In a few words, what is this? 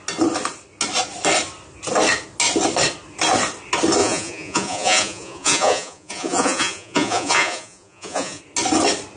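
stirring spoon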